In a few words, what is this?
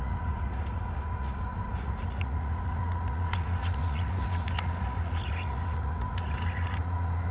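diesel locomotive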